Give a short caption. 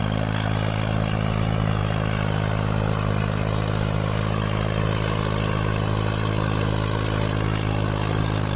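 New Holland 3630 tractor's three-cylinder diesel engine running steadily at constant speed while pulling a harrow.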